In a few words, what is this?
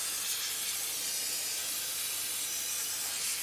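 aerosol spray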